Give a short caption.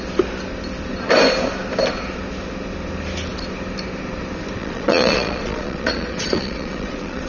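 Steel head bolts clinking as they are lifted out of a Kia Rio cylinder head and set down.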